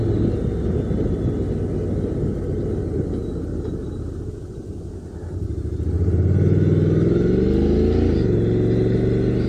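Honda NC750X parallel-twin motorcycle engine under way with wind rush. It eases off about halfway through, then pulls up through the revs, rising in pitch, and drops sharply with an upshift before settling into a steady cruise.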